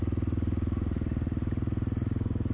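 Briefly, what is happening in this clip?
Dirt bike engine running steadily as the bike rides along a rough trail, heard close up from the bike's own camera.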